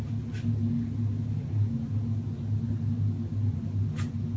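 Cat purring close by: a steady low rumble that swells and eases unevenly, while the cat is being stroked.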